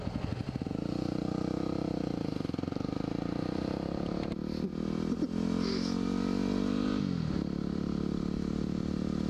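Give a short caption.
A 2010 Yamaha WR250R's 250 cc single-cylinder four-stroke engine accelerating away and running through the gears.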